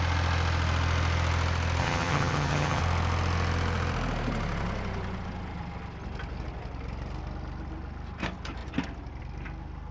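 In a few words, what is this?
tractor engine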